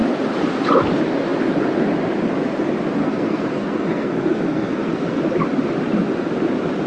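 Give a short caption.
Mountain stream water running steadily.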